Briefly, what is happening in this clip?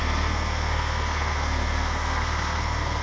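Semi truck's diesel engine running steadily at low revs as the rig creeps forward under load: a loud, steady low drone with a thin steady whine above it.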